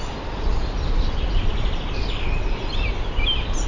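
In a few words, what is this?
songbirds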